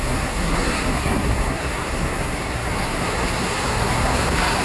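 Steady wind noise on the microphone over the rush of waves and water along the hull of an Express 37 racing sailboat sailing fast under spinnaker.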